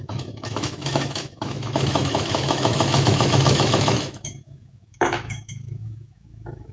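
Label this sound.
sewing machine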